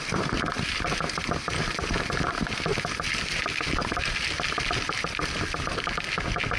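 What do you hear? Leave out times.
Scott Aspect hardtail mountain bike riding fast down a dirt singletrack: tyres running over the dirt and the bike rattling over roots and bumps, a dense, continuous run of small clicks and knocks over a steady rushing noise.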